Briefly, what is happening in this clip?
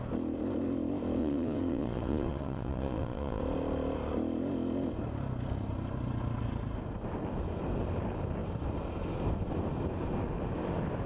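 Enduro dirt bike engine running under way, heard close up from on board.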